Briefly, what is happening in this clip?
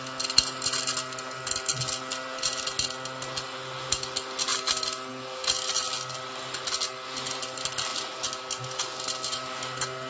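Pink cat-shaped mini desktop vacuum cleaner for diamond painting running with a steady motor hum, while the small plastic diamond-painting beads rattle and click as they are sucked up into it.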